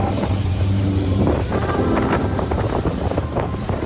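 Jet ski running under way across choppy water, with spray splashing along the hull and wind buffeting the microphone.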